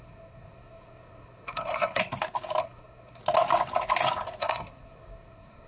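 Small metal tools being rummaged through, clinking and rattling in two short bursts, about one and a half and three and a half seconds in.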